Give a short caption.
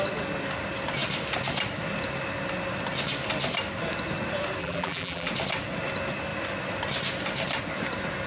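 A cappuccino and chocolate powder filling-and-packing machine running.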